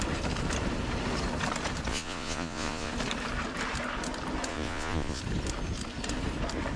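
Polygon Siskiu T7 full-suspension mountain bike rolling fast down a dirt singletrack. Wind rushes over the microphone, the tyres run on packed dirt and leaf litter, and the bike gives off many small rattles and clicks over the bumps.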